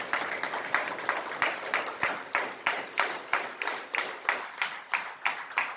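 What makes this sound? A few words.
applause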